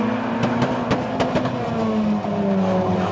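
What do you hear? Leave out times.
Several banger racing cars' engines running hard around a short oval, their pitch rising and falling as they accelerate and lift off, with scattered short knocks throughout.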